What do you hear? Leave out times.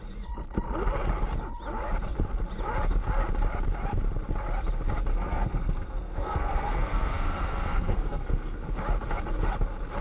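Onboard sound of a fast RC buggy: its motor whines up and down with the throttle over a constant rumble of tyres and chassis on asphalt, grass and paving.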